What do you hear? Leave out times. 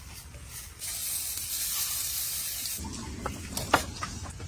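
Food-preparation sounds over a steady low hiss.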